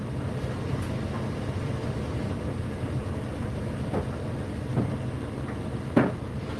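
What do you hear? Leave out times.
Indesit IDC8T3 condenser tumble dryer running with a steady motor and drum hum and occasional sharp knocks.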